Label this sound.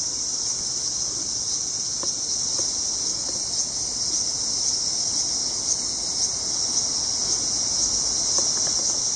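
insects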